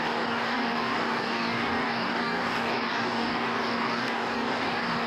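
Boeing 777-300ER jet engines at takeoff power during the takeoff roll and rotation, heard from a distance as a steady, even roar with a steady low hum beneath it.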